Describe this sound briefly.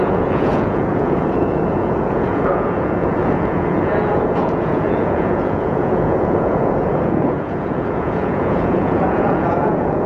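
Loud, steady machinery drone in a ship's pump room.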